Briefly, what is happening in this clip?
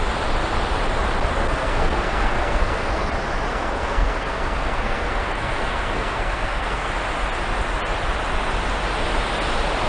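Steady wash of surf with wind buffeting the microphone in a low, uneven rumble.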